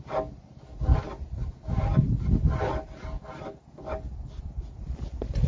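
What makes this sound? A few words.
hand tool on wood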